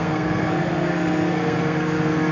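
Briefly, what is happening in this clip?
Mobile crane's diesel engine running at a steady speed, a continuous even engine note.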